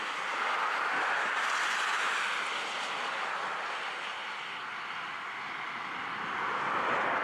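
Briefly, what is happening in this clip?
Small twin-engine business jet landing: its turbofan engines make a steady whine that swells as it passes and touches down.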